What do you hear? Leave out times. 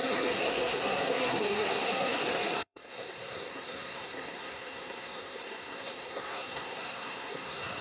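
Handheld hair dryer blowing steadily: a rushing hiss with a steady motor hum.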